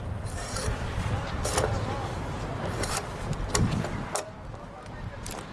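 Bark being peeled off a fresh poplar pole with a hand blade: about six sharp scraping strokes at irregular intervals, over a steady low background rumble.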